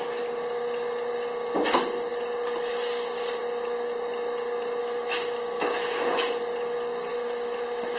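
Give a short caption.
Plastic spreader scraping body filler across sheet metal in a few short strokes, over a steady electrical hum.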